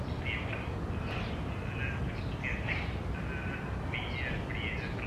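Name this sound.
bird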